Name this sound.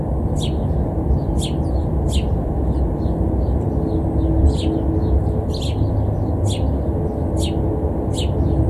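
bird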